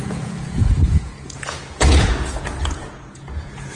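A door shut with a heavy thud about two seconds in, amid footsteps and light taps on a hardwood floor. A steady low motor hum from outdoor landscaping equipment fades out within the first second or so.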